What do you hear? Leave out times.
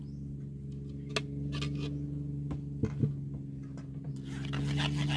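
Metal spoon scraping rapidly against a stainless mesh strainer, pushing blended rice batter through the sieve.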